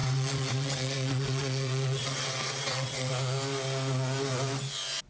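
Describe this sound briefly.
Oscillating multi-tool running steadily with a strong hum as it cuts out a ceramic wall tile.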